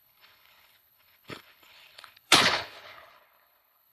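A single rifle shot about two and a half seconds in, the loudest sound by far, its report echoing and fading away over about a second.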